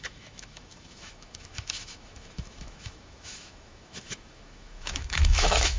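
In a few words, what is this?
wood on stone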